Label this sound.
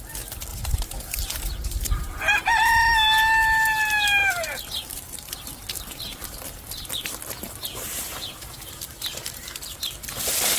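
rooster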